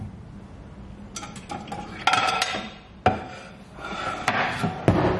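Ceramic plates and bowls clinking and knocking against each other as dishes are taken down from a stacked kitchen shelf, a series of sharp clinks with a low scraping rumble near the end.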